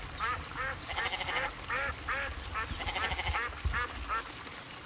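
Ducks quacking repeatedly, several short calls a second and sometimes overlapping, over a low rumble that fades near the end.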